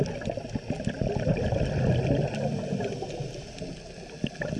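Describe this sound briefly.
Scuba diver's exhaled bubbles from the regulator, heard underwater.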